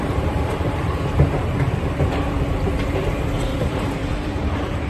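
Subway-station escalator machinery running with a steady low rumble and a faint hum.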